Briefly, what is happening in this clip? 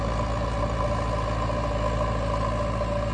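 JCB 3DX backhoe loader's diesel engine running steadily as the machine works soil with its front loader bucket.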